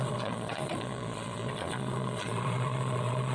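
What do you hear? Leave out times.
JCB 3DX backhoe loader's diesel engine running under working load, its pitch dipping now and then as the hydraulics take load, with a few sharp knocks from the digging gear.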